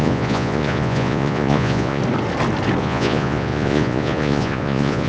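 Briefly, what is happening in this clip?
Location sound of a crowd of men walking outdoors: a steady rumble of wind on the microphone with many irregular footfalls and rustles of heavy clothing and bags.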